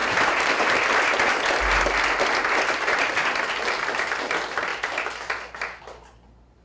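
An audience applauding, with dense clapping that tapers off and dies away about five and a half seconds in.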